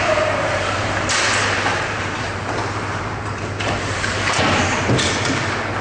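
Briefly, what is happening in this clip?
Ice hockey play in an indoor rink: skate blades scraping on the ice, and sticks and puck clacking and thudding against the boards.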